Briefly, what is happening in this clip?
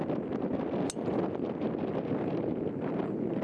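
Wind buffeting the camera microphone, a steady rushing noise that swells and eases.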